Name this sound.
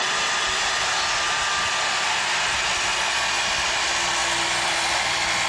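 circular saw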